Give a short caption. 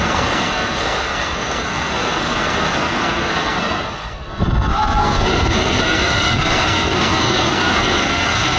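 Electric commuter trains passing fast over a level crossing: steady wheel-on-rail rumble with the crossing bell ringing. Several passes are joined.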